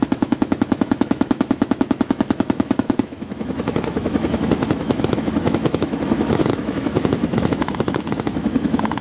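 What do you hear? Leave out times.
Rapid automatic gunfire, blank rounds fired in long bursts throughout.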